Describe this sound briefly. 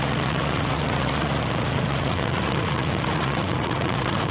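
Loud, steady engine drone and rushing noise of a vehicle being driven across desert sand.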